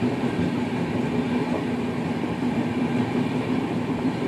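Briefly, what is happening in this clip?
Push-pull Rajdhani Express passing close at speed: a loud, steady rush of steel wheels on rail with clickety-clack over the joints and a low hum underneath.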